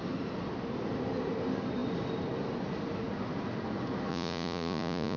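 CC206 diesel-electric locomotive running light on a shunting move, its engine droning and its wheels rolling on the rails as it approaches slowly. A sharper high hiss comes in about three-quarters of the way through.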